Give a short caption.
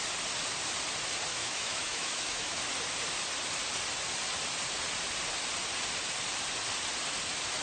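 Tall waterfall's falling water making a loud, steady rush.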